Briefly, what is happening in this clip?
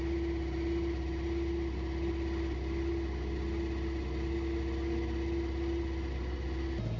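Small helicopter's engine running steadily on the ground, heard from inside the cockpit.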